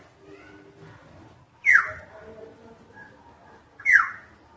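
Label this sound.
oriole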